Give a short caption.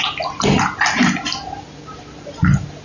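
A metal spoon stirring beef chops through a thick yogurt-and-tomato marinade in a steel bowl: irregular wet squelches and slaps, with sharp clicks of the spoon against the steel.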